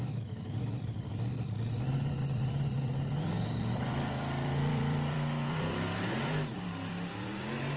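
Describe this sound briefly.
Pulling vehicles' engines running hard at full throttle down the track under the sled's load, the pitch wavering and bending as the load changes.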